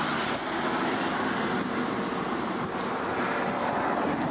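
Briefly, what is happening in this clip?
Steady noise of highway traffic going past at speed close by, cars and trucks in the near lanes.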